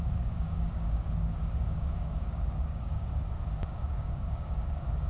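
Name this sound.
rumble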